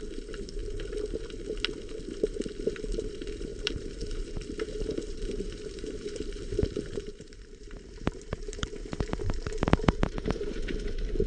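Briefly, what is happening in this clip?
Muffled underwater sound heard through a submerged camera: a steady low churning of water.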